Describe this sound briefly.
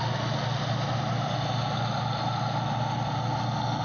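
New Holland combine harvester running steadily while cutting wheat, its engine and threshing machinery making a continuous low hum under a steady rushing noise.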